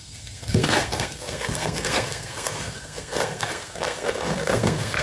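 Cardboard shipping box being opened by hand: flaps pulled apart, with irregular rustling and scraping of the cardboard starting about half a second in.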